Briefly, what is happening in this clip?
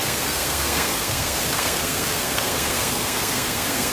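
Steady, even rushing hiss with no pitch.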